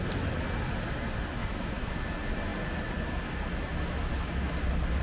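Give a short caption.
Steady low rumble of downtown street traffic, with no single sudden event standing out.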